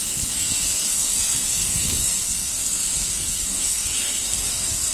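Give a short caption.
Steady hiss of steam from a steam locomotive, with a low rumble beneath it.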